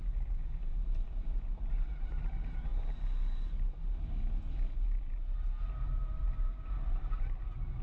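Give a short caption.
Audi S4 engine and road noise heard from inside the cabin under hard driving: a heavy low rumble, with the engine note rising in pitch several times as the car accelerates and dropping between.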